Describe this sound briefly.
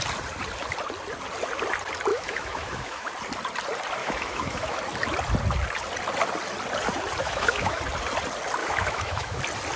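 Several people wading through a shallow creek in waders: steady, irregular splashing and swishing of water around their legs with each step.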